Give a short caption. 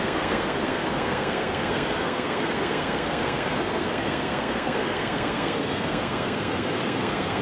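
Steady engine, rotor and wind noise inside a military helicopter cabin with the door open.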